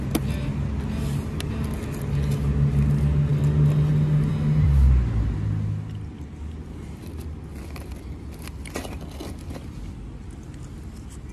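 A motor vehicle's engine running close by with a low, steady hum. About four and a half seconds in its tone drops, and then it fades to a quieter background rumble.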